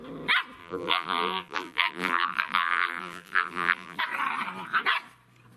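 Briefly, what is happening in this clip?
German shepherd puppies play-fighting, growling, yapping and barking in quick, closely packed bursts. It is rough play, not real aggression.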